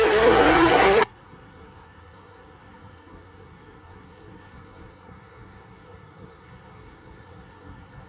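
A loud, steady multi-note sound from the Amtrak train that cuts off abruptly about a second in. It gives way to the quieter, even rumble of the moving train heard from inside a passenger car.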